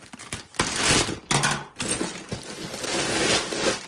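Clear plastic bag crinkling and rustling as a backpack is pulled out of it: two short bursts, then a longer stretch of rustling.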